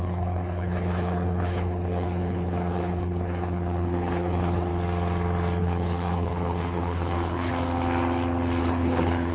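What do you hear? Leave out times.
Piston engine and propeller of a single-engine high-wing Cessna flying overhead.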